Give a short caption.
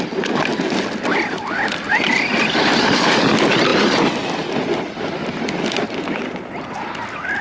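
Arrma Outcast 4S RC stunt truck driving on a gravel dirt trail. Its brushless electric motor gives rising whines several times as the throttle is opened, over a steady rushing crunch of tyres on loose dirt.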